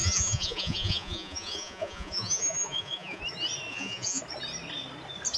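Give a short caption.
Many small birds chirping and trilling continuously, overlapping one another, over the steady babble of a river.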